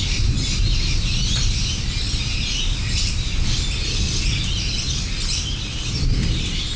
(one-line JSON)
{"title": "Coomba Park NSW, Australia - Storm Brewing Birds", "date": "2015-12-16 14:16:00", "description": "A storm brewing with bird sounds in Coomba Park, NSW, Australia.", "latitude": "-32.24", "longitude": "152.47", "altitude": "16", "timezone": "Australia/Sydney"}